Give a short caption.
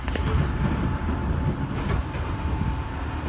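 A 205 series electric commuter train heard from inside the carriage, running at speed with a steady low rumble.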